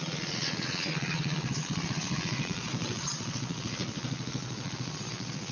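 Small scooter engine running as the scooter rides off up the lane. It is loudest about one and a half seconds in and fades as it moves away.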